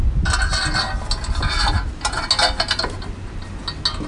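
Galvanized steel sign letter, threaded bolt and square steel tube spacers knocking and scraping together as they are fitted: a run of small metallic clinks with a light ring, starting about half a second in.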